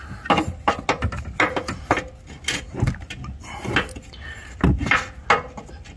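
Irregular clicks and knocks of metal parts being handled as the pulled-out upper steering shaft is worked by hand.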